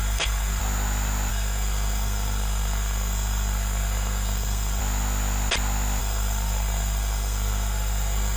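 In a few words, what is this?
click sound effect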